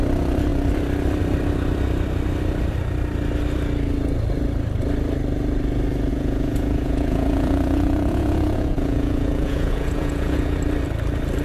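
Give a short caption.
Royal Enfield Himalayan's single-cylinder engine pulling steadily under way on an off-road ride, heard from the rider's helmet.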